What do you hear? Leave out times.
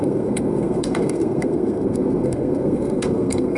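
Light metallic clicks and clinks of a new 428 motorcycle roller chain and its connecting link being handled and fitted together by hand.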